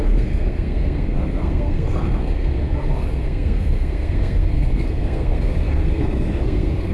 Xinyi District, Taipei - Chu-Kuang Express
from Taipei Station to Songshan Station, Train broadcast messages, Binaural recordings, Zoom H4n+ Soundman OKM II